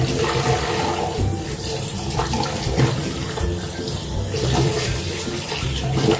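Water running from a tap into a sink as clothes are scrubbed by hand in it, with irregular splashes and sloshing of wet fabric.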